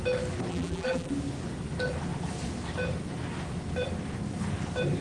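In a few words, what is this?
heart monitor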